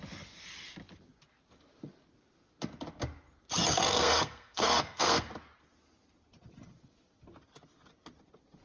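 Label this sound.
impact driver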